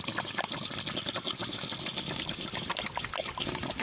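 Water pouring out of a plastic windshield washer fluid jug onto grass: a steady trickle with small irregular splashes.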